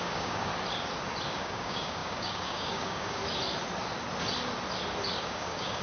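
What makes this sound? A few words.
chirping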